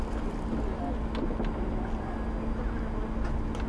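Steady low outdoor rumble with a faint even hum underneath, and a few light clicks from a phone being handled and tilted.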